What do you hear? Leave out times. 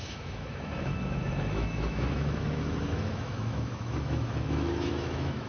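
Heavy semi-truck diesel engines running and pulling under load, their pitch rising and falling.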